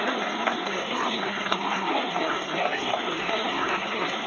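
Steady trickling of circulating water in a goldfish aquarium, with a faint low hum underneath.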